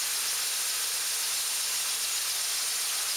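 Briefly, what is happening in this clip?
BABY MK8 cigarette making machine running at speed: a loud, even hiss with a thin steady high tone above it.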